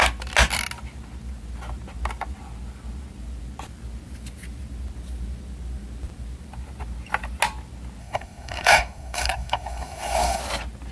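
Sharp plastic clicks from the battery door of a Sony D-E200 Discman being unlatched and opened, two about half a second in, then more clicks around seven and a half to eight and a half seconds in as it is snapped shut. A brief soft scrape of the plastic case being handled follows near the end.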